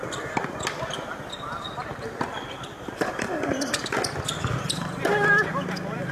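A tennis ball bounced on a hard court in a series of short sharp taps as a player readies her serve, with other ball strikes around it, the loudest about three seconds in.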